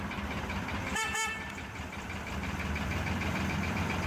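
Small three-cylinder Lister diesel locomotive's engine running steadily, with a brief toot of its horn about a second in.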